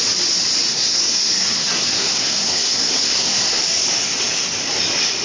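Moving train heard from its open doorway: a loud, steady rumble and rush with a high steady hiss over it. The train's horn starts just at the end.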